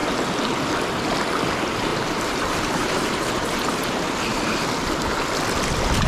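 Fast river current rushing steadily, with a short low bump on the microphone near the end.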